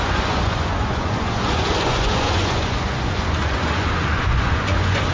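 Strong, gusty Santa Ana wind rushing through a pine tree's needles, with heavy wind buffeting on the microphone; a gust builds near the end.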